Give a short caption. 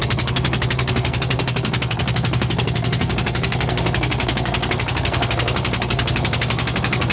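Small fishing boat's engine running steadily under way: a fast, even chugging over a strong low hum, unchanging in speed.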